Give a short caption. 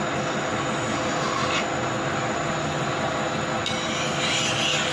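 Okuma metal lathe running and turning a steel bar with a carbide tool: a steady machine hum with a couple of held tones.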